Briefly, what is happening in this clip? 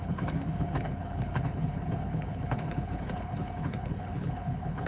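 Rail motorcar (speeder) running along the track: a steady engine and wheel noise with a constant whine and a scatter of clicks.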